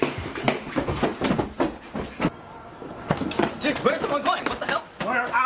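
A quick, irregular run of knocks and thumps for about two and a half seconds, then a person's voice making sounds without clear words.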